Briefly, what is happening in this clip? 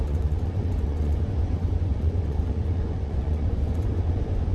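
Diesel-hauled commuter train heard from inside the passenger car while running: a steady low rumble of wheels and running gear on the track.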